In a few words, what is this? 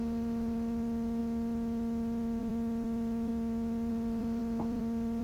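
hum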